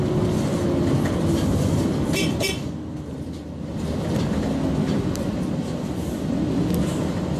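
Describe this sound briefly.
City bus engine and drivetrain running under way, heard from inside the bus.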